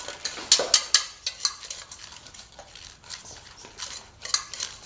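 Metal spoon clinking and scraping against a stainless steel bowl as food is scooped out. The clinks come in quick runs, loudest about a second in and again about four and a half seconds in.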